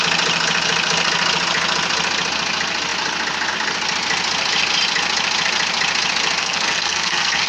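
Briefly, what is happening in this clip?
Perkins three-cylinder diesel engine of an old forklift idling steadily, with an even diesel knock.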